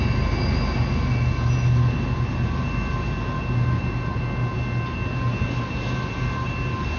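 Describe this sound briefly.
Freight train passing: diesel locomotives droning low and steady, with thin steady high tones from the wheels on the rail.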